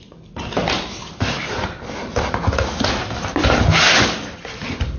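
Rustling and scraping of product packaging being handled while items are lifted out of the box, with one louder rustle about four seconds in.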